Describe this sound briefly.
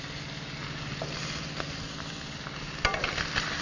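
Salmon fillets sizzling steadily in hot olive oil in a skillet.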